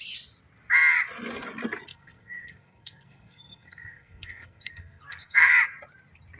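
A crow cawing, two loud calls, the first about a second in and the second about five and a half seconds in.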